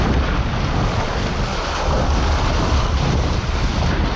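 Churning whitewater rushing and splashing along a moving boat's hull as a blue marlin thrashes at the surface beside it, with wind buffeting the microphone.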